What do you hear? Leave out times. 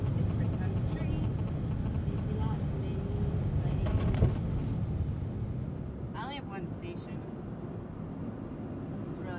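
Steady low rumble of a car on the move heard from inside the cabin.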